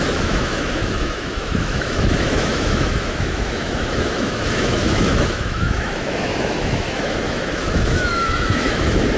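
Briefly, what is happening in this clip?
Sea waves breaking and washing onto the beach, with wind rumbling on the microphone.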